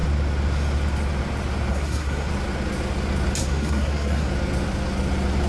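Engine idling steadily as a low, even hum, with a couple of faint clicks.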